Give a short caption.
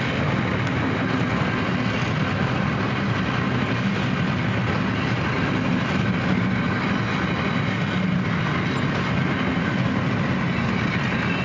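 Freight train's covered wagons rolling past: a steady, loud rumble of steel wheels on the rails.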